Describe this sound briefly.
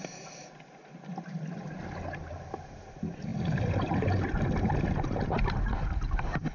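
Scuba diver breathing through a regulator underwater: long rumbling bursts of exhaled bubbles alternate with the hiss of inhaling, about three breaths, heard through the camera's housing.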